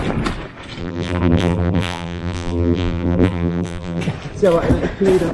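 A canoe being hauled on a portage cart over a muddy, rough forest track: footsteps with irregular knocks and rattles from the cart and hull. A voice comes in near the end.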